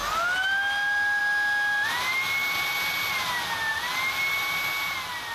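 Shark IZ201UK cordless vacuum cleaner's motor switched on and whining up to speed, then stepping up to a higher pitch about two seconds in as the 'pull for max power' boost trigger is pulled. It dips back briefly just after four seconds, rises again, and eases down near the end.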